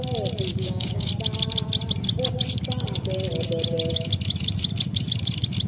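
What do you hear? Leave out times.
Small songbirds calling at a cage trap.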